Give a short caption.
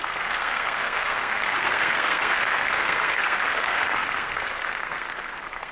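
Concert audience applauding.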